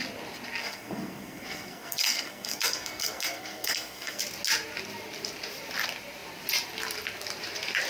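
Crisp fried golgappa (pani puri) shell crackling as fingers break a hole in its top: a quick run of sharp cracks over about two seconds, then a couple of single cracks later.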